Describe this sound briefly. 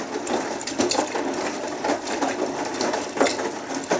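Beko WMB81445L washing machine in its main wash, the drum turning and tumbling a load of laundry through the wash water, with splashing and sloshing over the motor's running.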